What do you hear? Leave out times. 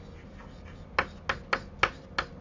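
Chalk tapping and scraping on a blackboard as words are written by hand.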